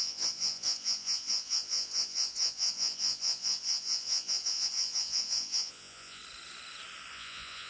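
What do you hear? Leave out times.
Forest insect chorus.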